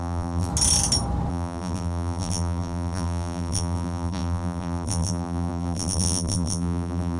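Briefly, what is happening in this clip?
Spinning reel being cranked to bring in a hooked catfish, its gears ticking.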